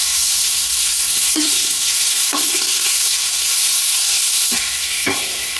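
Sliced onions and green chillies sizzling in hot groundnut oil in an iron kadai, a steady hiss. A perforated steel spatula strikes the pan four times as they are stirred, each strike ringing briefly.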